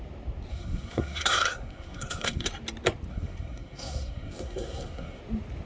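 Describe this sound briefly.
Utensils and dishes clinking and knocking in scattered sharp clicks.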